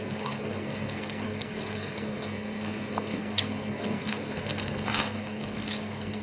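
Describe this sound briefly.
Lay's potato chips crunching and crackling as they are bitten and chewed, a scatter of short irregular crackles over a steady low hum.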